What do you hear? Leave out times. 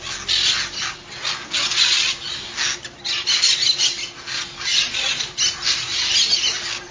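Young rose-ringed parakeets begging for food with harsh, rasping calls repeated in rapid runs as an adult feeds them beak to beak.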